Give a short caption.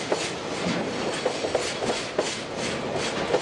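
A freight train of oil tank wagons rolling past, the wheels clicking in groups over the rail joints as each bogie passes.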